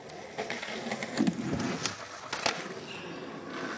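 Skateboard wheels rolling on rough asphalt, with a few sharp clacks and knocks of the board spread through.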